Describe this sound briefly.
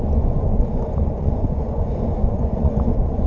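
Wind buffeting the microphone of a handlebar-mounted camera on a bicycle riding at speed, over the hum of tyres on wet asphalt. The rumble is steady.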